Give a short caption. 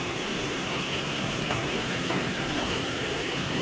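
Chopped tomatoes simmering and sizzling in a pot over a gas burner: a steady hiss.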